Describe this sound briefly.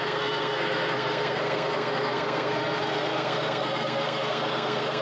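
Small inboard marine diesel engine idling steadily, heard close up through the open engine hatch.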